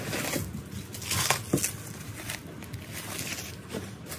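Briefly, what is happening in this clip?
Plastic bubble wrap crinkling and rustling in irregular handfuls as a ceramic cup is unwrapped, with a few light knocks.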